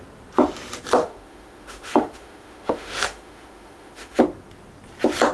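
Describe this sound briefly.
Kitchen knife cutting a muskmelon on a wooden cutting board: a dozen or so separate strokes through rind and flesh, each ending in a knock on the board.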